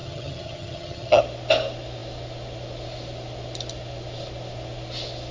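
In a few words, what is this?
computer clicks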